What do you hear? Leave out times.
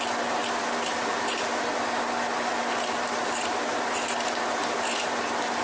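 Scissors trimming craft material: a run of short, faint snips.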